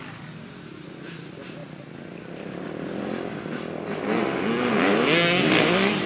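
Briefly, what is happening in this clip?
Dirt bike engines on a motocross track, revving up and down as the riders accelerate and back off through the corners, in several clips joined with abrupt cuts.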